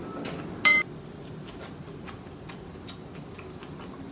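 Metal spoon clinking and scraping against a white ceramic bowl as the last food is scooped up: one sharp, ringing clink about a second in, then faint light taps.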